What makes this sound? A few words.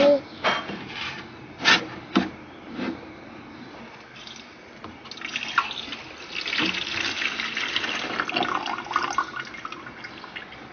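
pouring water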